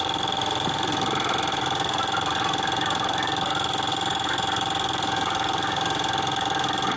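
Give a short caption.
Sankyo Sound-700 film projector running: a steady mechanical whir of its motor and film transport, with a constant high-pitched whine over it.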